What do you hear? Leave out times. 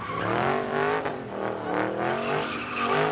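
A Dodge Charger doing donuts: the engine revs rise and fall over and over while the spinning rear tyres screech.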